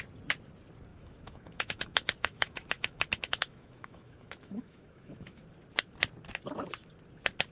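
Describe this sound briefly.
Kitchen knife chopping vegetables on a cutting board.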